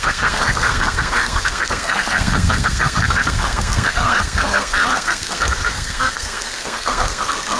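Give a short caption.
A crowded flock of domestic ducks, mostly Pekins, quacking and chattering without pause, with some louder honking calls among them.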